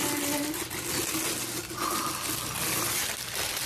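Clear plastic bag crinkling irregularly as a glass wax warmer is pulled out of it.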